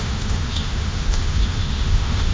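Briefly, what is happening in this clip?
Near quiet.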